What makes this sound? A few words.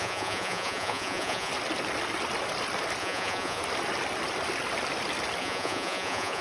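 stream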